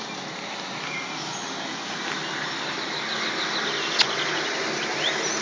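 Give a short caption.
Steady rush of running spring water, growing slightly louder.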